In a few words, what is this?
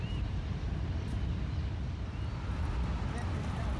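ambient noise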